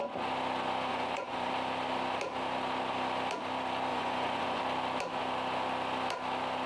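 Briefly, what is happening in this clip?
Hammer blows on a log handrail.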